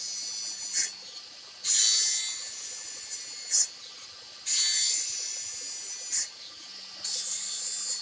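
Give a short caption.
Table saw running steadily while an oak board is fed sideways over the low blade.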